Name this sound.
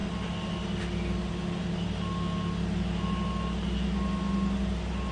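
reversing alarm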